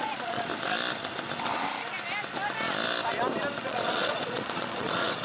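Several small youth dirt bike engines running at a race start line, revved in short repeated blips, with people's voices over them.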